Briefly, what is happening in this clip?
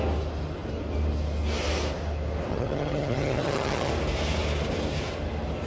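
Freight train of autorack cars rolling slowly past, a steady rumble of steel wheels on the rails.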